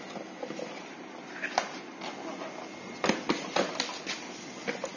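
Hard plastic body cover of a kids' electric ride-on motorbike being worked loose and lifted off its frame: scattered plastic clicks and knocks, the busiest run of them about three seconds in.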